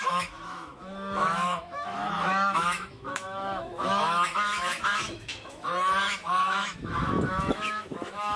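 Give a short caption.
Domestic geese honking over and over.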